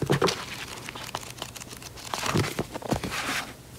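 Paperback books being handled: soft rustling and light taps of covers and pages as one book is set down and the next picked up, in a burst right at the start and again past the halfway point.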